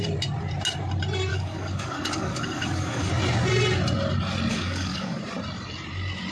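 A few light metallic clicks of parts being handled and seated in a Tokico fuel dispenser's metal meter housing, over a steady low engine-like drone. The sound cuts off abruptly near the end.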